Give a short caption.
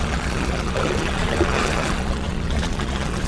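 Steady outdoor ambience at the water's edge at night: wind and water lapping, with a steady low hum underneath.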